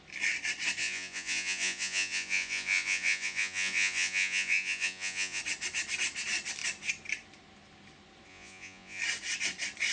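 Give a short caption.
240-grit abrasive paper held against a turned wooden tulip spinning on a wood lathe, giving a loud rasping rub made of fast, even ticks.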